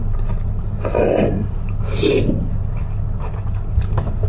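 Two short breathy sounds, about a second apart, from a person eating noodles close to the phone, over a low steady hum.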